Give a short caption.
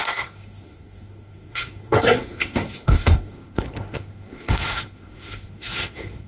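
Light handling sounds on a tabletop: scattered clicks, taps and knocks as small items are picked up and put down, including a roll of double-sided tape.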